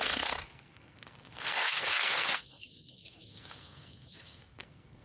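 Two loud bursts of noise with no clear pitch: one right at the start, lasting under a second, and a second about one and a half seconds in that dies away over the next two seconds.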